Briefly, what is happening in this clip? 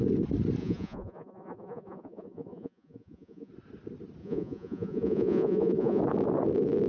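Wind buffeting the camera microphone in gusts, with a low rumble.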